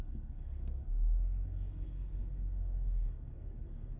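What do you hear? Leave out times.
A car idling, heard from inside the cabin as a steady low rumble.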